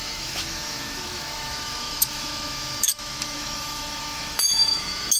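Steady hum of a workshop, with a couple of isolated clicks and then a quick run of sharp clicks and knocks near the end.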